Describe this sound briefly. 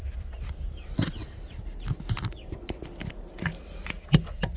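Irregular knocks, taps and scuffs of a person climbing down into a boat's engine compartment, shoes and hands bumping against the engine and hull.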